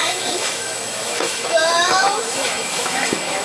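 Voices talking in a store, with a single sharp click about a second in.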